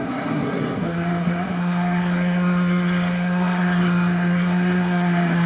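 Lada Niva's engine revved hard and held at high, steady revs as the 4x4 pulls through boggy marsh water and mud; near the end the revs start to drop.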